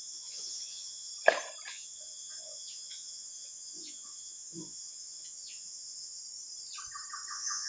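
Steady high-pitched chorus of insects in riverside forest. A single short, sharp sound comes a little under one and a half seconds in.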